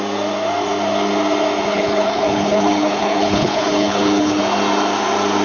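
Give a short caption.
Robomow RL500 robotic lawnmower running on grass.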